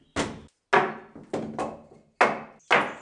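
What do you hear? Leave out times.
A long string of separate knocks and clatters from gear being handled: a plastic crate and its contents shuffled, and hard-shell forestry helmets bumped against a wooden plank wall as they are hung on hooks.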